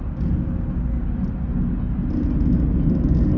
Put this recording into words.
playing the fence to local village sounds in Skoki